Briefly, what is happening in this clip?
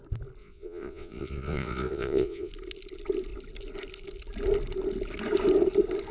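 Sea water sloshing and gurgling around a small boat in a strong current, rising and falling with the waves.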